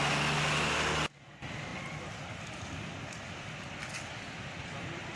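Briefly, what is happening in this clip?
Motor vehicle engines running with road noise and background voices.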